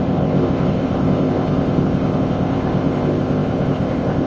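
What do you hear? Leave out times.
Steady roar of a Boeing 777-200 airliner in flight, heard from a cabin window seat.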